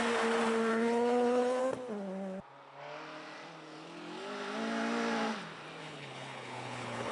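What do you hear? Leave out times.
Rally cars passing one after another on a snowy stage, their engines revving hard, pitch climbing through each gear and falling on lifts and shifts. The first is a Ford Fiesta R5. The sound breaks off abruptly a few times as one car's pass gives way to the next.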